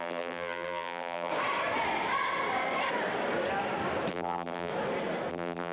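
A basketball being dribbled on a hardwood gym floor, with a few high sneaker squeaks past the middle, over the steady chatter of spectators in the gymnasium.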